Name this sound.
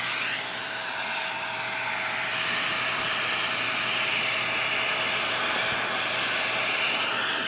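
vacuum cleaner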